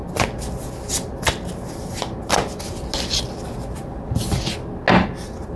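A deck of tarot cards being shuffled by hand: a run of soft, irregular clicks as the cards slide and slap together, with a couple of sharper taps, one about halfway through and one near the end.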